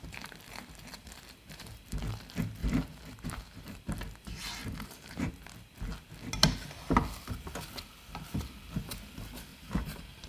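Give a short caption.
Silicone spatula stirring and pressing flour into melted butter and water in a small saucepan over low heat, cooking it into a thick churro (choux) dough: soft scraping and irregular dull knocks against the pan.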